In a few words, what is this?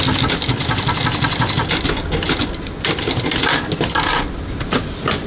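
sewing machine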